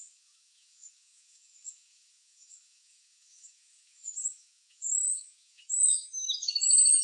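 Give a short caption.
American robin nestlings begging from the nest, a run of short, thin, high-pitched peeps that come in bunches.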